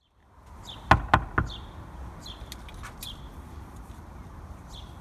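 Three quick knocks on a uPVC front door, a little over half a second in, over outdoor background noise with a bird chirping now and then.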